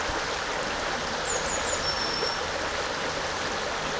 Mont-Saint-Guibert, Belgique - The river Orne
Recording of the river Orne, in a pastoral scenery.
in front of me, a nutria is swimming and after, eating on the bank. A train to Namur is passing by.